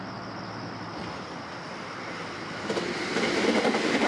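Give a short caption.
Container wagons of a long freight train rumbling and clattering over a steel girder bridge, with a rhythmic clickety-clack of wheels on rail joints.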